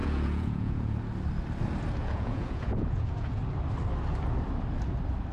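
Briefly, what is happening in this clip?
A car passing on the street.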